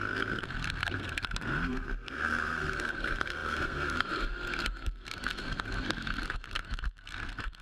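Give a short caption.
Racing quad ATV's engine revving up and down over and over as it is ridden hard around a dirt motocross track, heard through a helmet-mounted GoPro Hero 3, with sharp knocks here and there.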